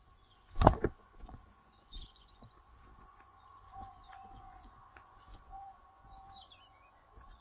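Footsteps crunching along a walking path while small birds chirp in short high calls, with one louder knock about half a second in.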